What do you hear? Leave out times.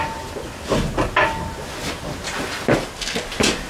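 Irregular knocks and metal clanks from tools working on a truck's front shock mount.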